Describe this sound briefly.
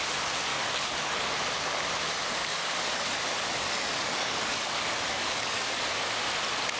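Steady rushing of floodwater streaming across a flooded road, an even, loud hiss of moving water.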